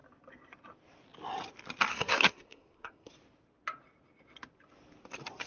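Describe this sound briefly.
Hands setting playing cards into plastic clips on top of tin cans close to the microphone. Scattered clicks, scrapes and card rustles come in three short spells with quiet gaps between.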